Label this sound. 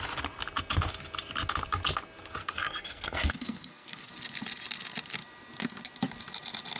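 electric screwdriver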